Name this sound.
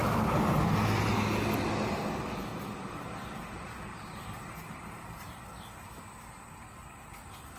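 car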